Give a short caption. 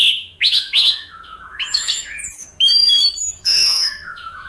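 Orange-headed thrush singing loudly in phrases separated by short pauses. The phrases mix sharp high notes, fast rattling runs and lower warbled notes.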